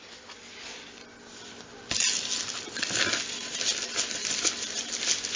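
A knock about two seconds in, then dry rolled oats pouring from a cardboard canister into a glass mixing bowl: a dense, steady pattering of flakes hitting the glass and each other.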